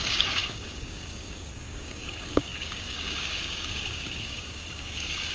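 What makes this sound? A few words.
waves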